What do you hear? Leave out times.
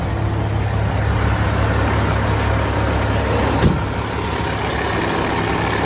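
Caterpillar C15 inline-six diesel in a Peterbilt 379 idling steadily, warmed up but not yet at full operating temperature, heard close up at the open engine bay for much of the time.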